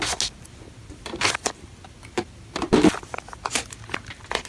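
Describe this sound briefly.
Paper sticker sheet crinkling and crackling in the hands as stickers are peeled off their backing, in scattered short rustles and clicks.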